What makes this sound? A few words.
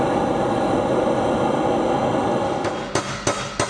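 gas torch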